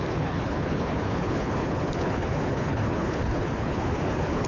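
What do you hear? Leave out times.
Steady rush of river current flowing over and around rocks, with a few faint small splashes.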